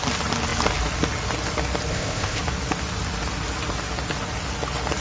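Steady rain falling, with many small sharp drop hits scattered through it.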